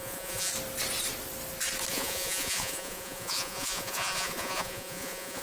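Hands handling a titanium framelock knife handle: scattered small clicks and rubs, the sharpest about three and a half seconds in, over a faint steady hum.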